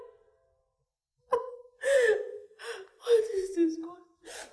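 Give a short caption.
A woman sobbing.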